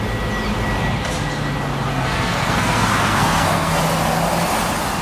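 A car driving up on a wet, slushy road. The rush of its tyres and engine grows louder toward the middle and then eases as it slows, over a low steady hum.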